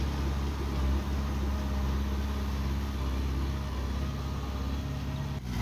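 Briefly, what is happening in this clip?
Diesel engine of heavy earthmoving equipment running steadily.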